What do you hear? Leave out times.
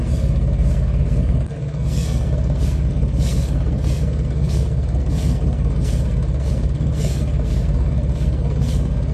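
Tractor engine running steadily at idle.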